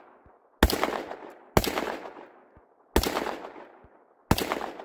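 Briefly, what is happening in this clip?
Panzer EG200 semi-automatic 12-gauge shotgun fired rapidly with double-aught buckshot.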